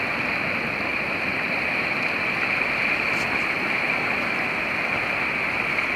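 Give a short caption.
Steady rushing of fast-flowing river water at a set of rapids.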